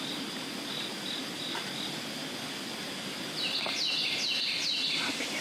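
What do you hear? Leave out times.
Steady chorus of insects over woodland.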